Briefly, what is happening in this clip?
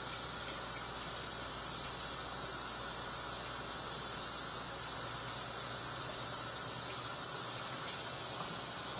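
Water running steadily from a kitchen sink faucet while hands are washed.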